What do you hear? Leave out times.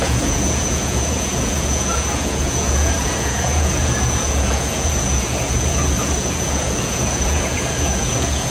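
Insects chirring: one steady high-pitched note, with a faint low rumble underneath and a few faint short chirps.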